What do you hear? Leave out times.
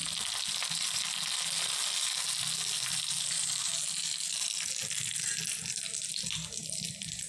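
Mustard and cumin seeds sizzling and spluttering in hot oil in an iron kadai for a tempering, with scattered pops and crackles and a spoon scraping as they are stirred.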